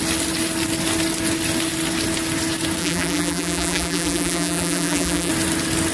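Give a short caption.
Beef and bell-pepper kebabs sizzling steadily on a ridged grill, over a constant low mechanical hum.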